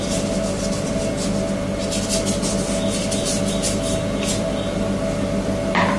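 Paintbrush brushing and dabbing on watercolour paper in short, faint scratchy strokes over a steady background hum, then a single sharp click near the end.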